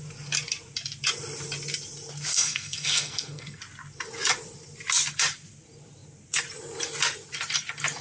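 Irregular sharp clicks and snaps, a dozen or so, of hand work with small tools on the insides of a Pripyat RKS-20.03 radiometer, over a faint steady hum.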